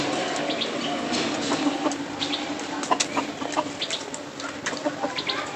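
A rooster clucking in short, low calls, among scattered sharp ticks and rustles from the dry leaves it is foraging in.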